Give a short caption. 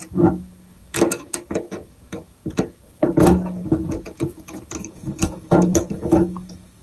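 Screwdriver loosening the terminal screws on a well pump pressure switch, with irregular small metallic clicks and ticks as the blade turns and the wires are worked free.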